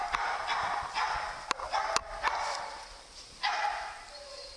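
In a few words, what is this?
dog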